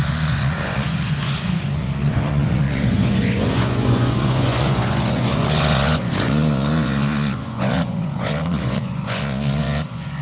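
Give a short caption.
Racing quad (ATV) engines revving hard, the pitch climbing and falling again and again as the riders work the throttle over jumps and through turns.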